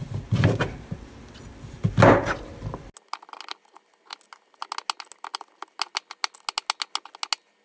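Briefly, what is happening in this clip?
Knife slicing shiitake mushrooms on a plastic cutting board, each cut ending in an irregular knock on the board.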